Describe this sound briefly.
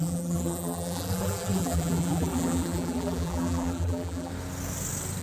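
Honda Accord 2.3-litre four-cylinder with a 4-2-1 header and a muffler without resonator, accelerating away.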